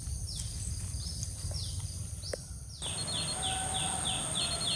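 Woodland ambience: a series of short, high calls, each falling in pitch, over a steady high-pitched insect drone and a low rumble. About three seconds in, the background changes and the falling calls come faster and more regularly, roughly three a second.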